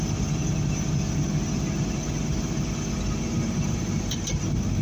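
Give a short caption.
Heavy diesel semi-truck cruising steadily at highway speed, heard from inside the cab: a steady low engine drone over road and tyre noise.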